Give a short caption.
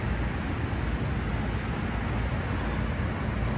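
Steady outdoor city din: an even, loud rumble with hiss over it.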